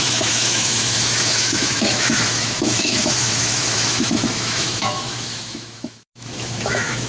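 Chopped tomatoes sizzling in hot oil in a large aluminium pot while a long metal ladle stirs them, scraping and knocking against the pot now and then. The sound fades and cuts out for a moment near the end.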